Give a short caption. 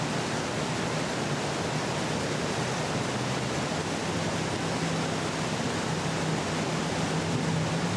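Steady rush of whitewater rapids, with a jet boat's engine droning low beneath it, its pitch rising and falling as the boat works the waves.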